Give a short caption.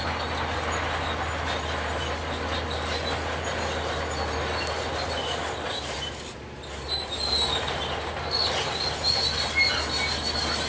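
Heavy construction machinery running steadily, a low engine drone under metallic grinding and clanking.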